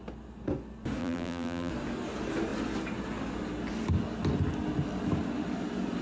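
Plug pushed into a wall outlet, clicking sharply a few times about four seconds in, over a steady machine hum that starts about a second in just after a single sharp click.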